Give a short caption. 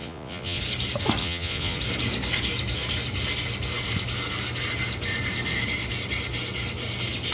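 Wicked Edge sharpener paddles faced with 800-grit lapping film stroked along a steel knife edge: a quick, rhythmic rasping scrape.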